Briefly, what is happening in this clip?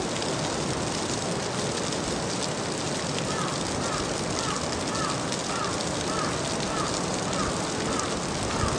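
Steady rush of a small mountain stream running over rocks.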